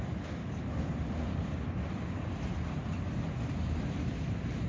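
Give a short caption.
Autorack freight cars rolling past: a steady low rumble of steel wheels on rail, with wind buffeting the microphone.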